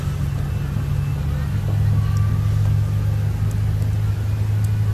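A low, steady engine hum that grows louder about two seconds in.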